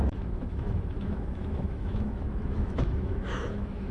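Road and wind noise from a bicycle being ridden along a paved highway, with a click about three seconds in and a short high squeak just after it.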